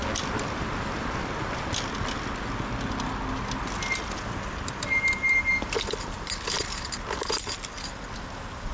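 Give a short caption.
A scooter riding along city streets: a steady low rumble from the ride, with frequent rattles and clicks from the scooter over bumps.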